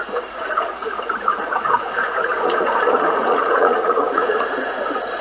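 Underwater water noise picked up by a camera in its housing beneath a swimming pool's surface: a steady bubbling, gurgling hiss from a scuba diver's surroundings and exhaust bubbles, with one sharp click near the end.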